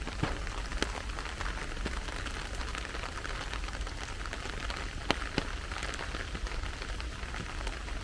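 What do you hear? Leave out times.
Steady rain falling: an even hiss of rain with scattered sharp, irregular ticks of individual drops striking close by.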